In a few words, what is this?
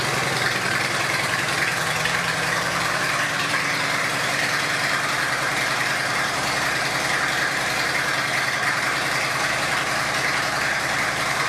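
motorcycle engine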